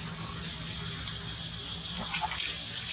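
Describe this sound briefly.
Steady high-pitched drone of forest insects, a cricket or cicada chorus, with a few short sharp clicks and crackles scattered through it.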